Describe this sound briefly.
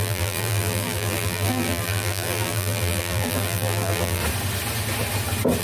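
Shrimp and mushrooms sizzling in a pot on the stove, a steady hiss, with a few light knocks.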